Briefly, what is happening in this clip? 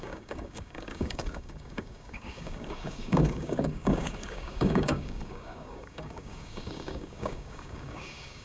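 Small aluminum fishing boat on the water.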